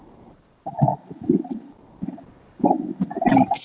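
Muffled, indistinct low sounds in short bursts, heard over a video-call audio feed.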